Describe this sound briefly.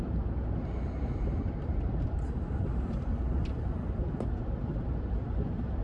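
Steady road and engine noise inside the cabin of a moving car, a low rumble.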